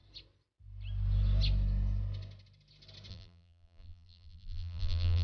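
Birds chirping and trilling in background ambience, over a low hum that swells up twice.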